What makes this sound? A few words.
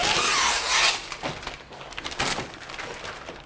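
peeling backing strip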